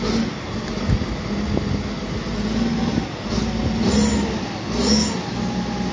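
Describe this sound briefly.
A large snow plow's engine running steadily as it works the street, with a few louder noisy flare-ups.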